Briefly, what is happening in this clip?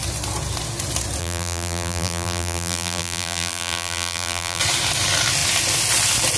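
Stir-frying in a nonstick pan: a steady sizzle of hot oil as eggplant, ground meat and green onions are tossed with a spatula, with a few sharp clicks of the spatula against the pan.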